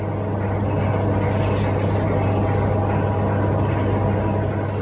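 A steady low hum inside an electric commuter train carriage standing at the platform, from the train's onboard electrical equipment running while it waits.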